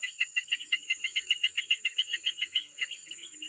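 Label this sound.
insects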